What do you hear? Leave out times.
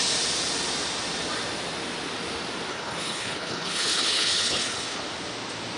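São Paulo Metro train running into an underground station and slowing to a stop, a steady rumble of wheels on rail with two bursts of high hiss and thin wheel and brake squeals.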